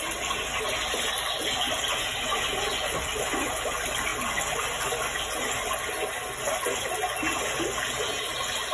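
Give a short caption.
Steady rushing sound of running water, with small irregular ticks and splashes.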